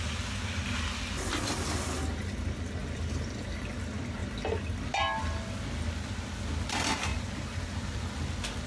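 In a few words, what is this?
stir-frying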